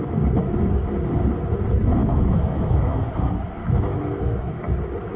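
Wind buffeting the microphone in a low, uneven rumble over the general murmur of a busy city street with no traffic.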